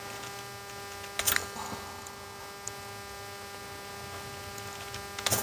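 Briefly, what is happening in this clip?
Wire strippers snapping through the insulation on thin wires.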